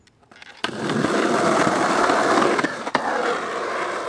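Skateboard dropping into a concrete ditch: a clack as the wheels hit the concrete about a second in, then loud, steady rolling of the wheels over rough concrete. A sharp knock comes about three seconds in, and the rolling then fades as the board moves away.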